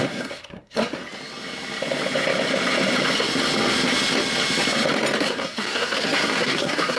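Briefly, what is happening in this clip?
Cordless drill driving a hole saw through the steel body panel of the inner guard. A short burst of cutting, a brief stop.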